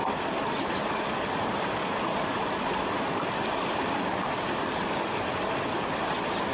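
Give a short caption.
Forest stream running steadily, an even rush of flowing water with brief louder splashes here and there.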